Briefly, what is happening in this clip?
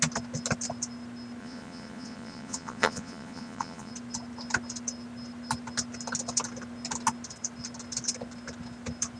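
Computer keyboard being typed on: faint, irregular runs of key clicks over a low steady hum.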